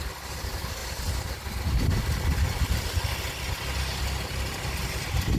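Snow blower engine running, an uneven low rumble that swells about two seconds in and again near the end.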